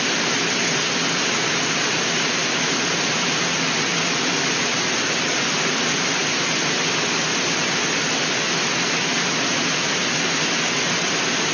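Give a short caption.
Steady, even rush of a waterfall, with river water pouring over a low rock ledge.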